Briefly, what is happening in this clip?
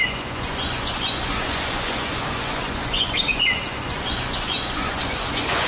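Outdoor ambience.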